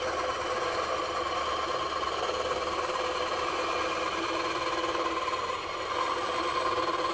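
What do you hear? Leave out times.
Benchtop band saw running and cutting lengthwise through a wooden block.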